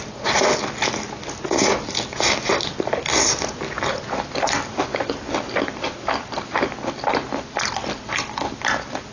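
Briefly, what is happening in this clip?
Close-up chewing and crunching of sauce-coated fried chicken (yangnyeom chicken), a dense, irregular run of crunches and clicks.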